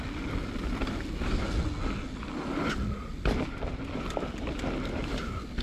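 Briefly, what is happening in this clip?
Transition Patrol full-suspension mountain bike descending a rough dirt trail: tyres rolling over dirt and rock, with frequent clicks and rattles from the bike over bumps and a steady low rumble.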